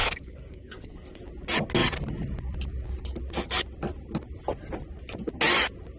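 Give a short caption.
A series of short, sharp scrapes and clacks, about a dozen at irregular intervals, from hardware being handled at a shower-curtain rod and its wall bracket.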